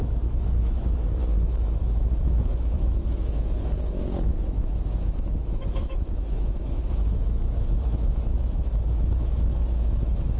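Wind rushing over the microphone of a rider on a Yamaha NMAX scooter at speed, a loud steady roar with engine and road noise underneath.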